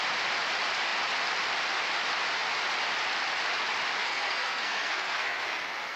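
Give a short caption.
Large crowd applauding.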